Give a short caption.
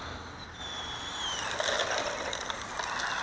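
A 1/18-scale RC short course truck's brushed electric motor whining, its pitch rising and falling as it drives.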